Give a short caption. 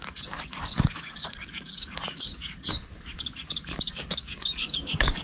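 Dry grass and reed stems rustling and crackling while a small caught fish is handled and the airgun dart is worked out of it, with many short clicks and snaps.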